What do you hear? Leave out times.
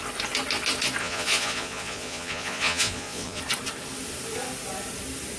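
Batter on a wire mold deep-frying in a wok of hot oil, a steady sizzle.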